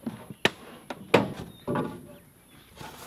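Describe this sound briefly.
Cardboard and packing of a sawmill shipping crate being handled: scattered knocks and rustles.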